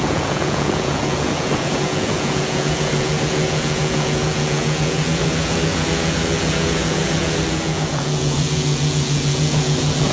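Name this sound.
airboat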